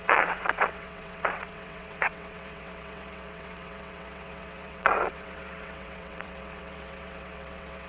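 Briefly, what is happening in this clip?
Open Apollo 15 air-to-ground radio channel: a steady hum with faint static that starts after a moment of silence.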